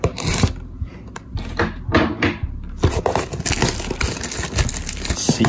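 Cellophane shrink wrap being torn and crumpled off a cardboard trading-card box: a run of short crackles and rips.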